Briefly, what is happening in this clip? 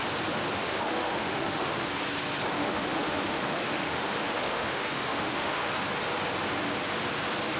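20 TPH industrial wood chipper and its rotary mesh screen running: a loud, steady rushing noise with a faint steady hum underneath.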